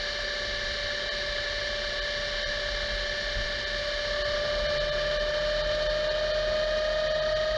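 Rear differential gear whine picked up by an accelerometer on the differential housing at about 64 mph. A strong steady tone near 610 Hz stands over a noisy, many-toned drivetrain sound and rises slightly in pitch and grows louder. The technician believes this tone is the ring gear's tooth-contact frequency, the whine heard in the cabin. It starts suddenly and cuts off suddenly.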